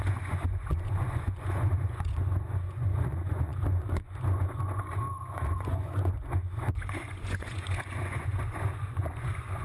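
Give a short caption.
Wind and water rushing over a camera on the nose of a surfboard riding a wave: a loud, steady low rumble of wind buffeting the microphone, with the hiss of the board cutting through the water and spray.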